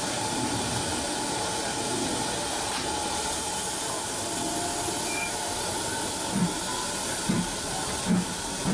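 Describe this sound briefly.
Steam locomotive 5521, a GWR tank engine in London Transport L.150 livery, hissing steam steadily as it moves slowly along the platform.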